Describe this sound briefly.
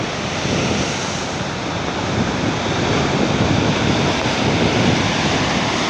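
Rough sea surf breaking and washing over rocks, a steady rushing noise with no let-up, with wind buffeting the microphone.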